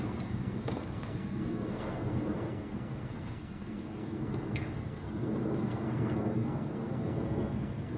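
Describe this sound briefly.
Steady low rumble of outdoor background noise like road traffic.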